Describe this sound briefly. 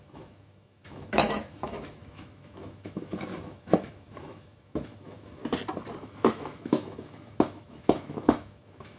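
Handling noise from an LED bulb's plastic housing and metal parts being picked up and fitted together.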